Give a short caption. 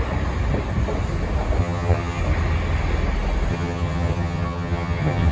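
Passenger multiple-unit train running along the tracks past the platform, a steady low rumble of wheels on rail.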